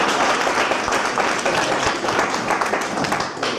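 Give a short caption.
Audience applauding.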